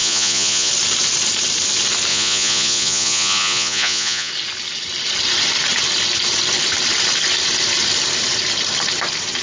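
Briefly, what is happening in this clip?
Sous-vide ribeye steak frying in butter in a skillet.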